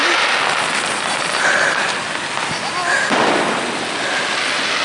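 Aerial fireworks bursting overhead, with the sharpest report about three seconds in, each burst trailing off over a second or so. Voices of onlookers are heard faintly around them.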